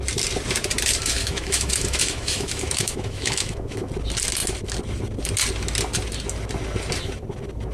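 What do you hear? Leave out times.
Cooking oil heating in a small nonstick saucepan, with scattered crackles over a low rumble.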